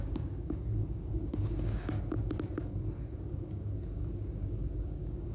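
Low, steady purring rumble from a nursing mother cat close to the microphone, with a few quick clicks between about one and a half and two and a half seconds in.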